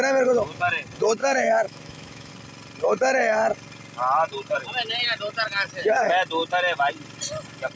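Men's voices talking in short bursts over a steady engine hum.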